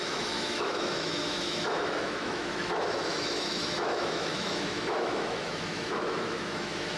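ATC CNC router running, its spindle giving a steady tone under a rough machining noise that swells about once a second.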